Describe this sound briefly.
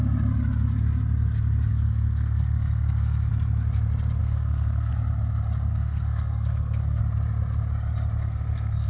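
Tractor's diesel engine running steadily as it pulls a potato planter along the rows, growing fainter as it moves away.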